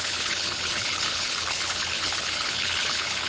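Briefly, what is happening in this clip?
Flour-breaded chicken pieces deep-frying in hot oil in a cast-iron skillet: a steady sizzle of bubbling oil, with a low hum underneath.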